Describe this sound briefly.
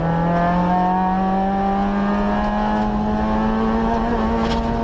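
Citroën Saxo VTS Group N2 rally car's engine heard from inside the cabin at full stage pace.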